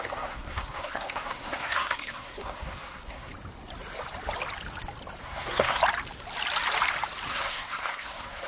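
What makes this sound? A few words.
lake waves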